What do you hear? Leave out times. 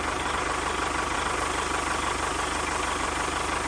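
Tractor engine running steadily with a fast, low knocking beat.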